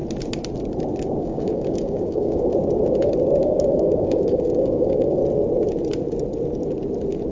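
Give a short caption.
Wood fire crackling in a fireplace.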